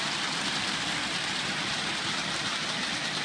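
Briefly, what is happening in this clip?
Thousands of 4-inch plastic shade balls rolling and bouncing down a reservoir's plastic liner and dropping into the water, a steady, dense, rain-like clatter. A truck engine runs underneath.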